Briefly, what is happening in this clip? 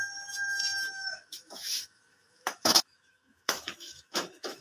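A rooster crowing.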